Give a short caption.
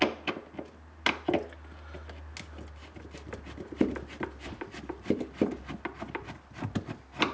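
A screwdriver turning out a screw from the plastic lower fan cover inside a fridge, with the screwdriver and hand rubbing and knocking against the panel. It is a run of irregular clicks, knocks and scraping.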